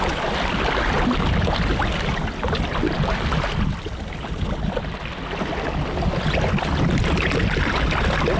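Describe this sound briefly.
Wind buffeting the microphone and choppy sea water slapping and splashing against a fishing kayak's hull.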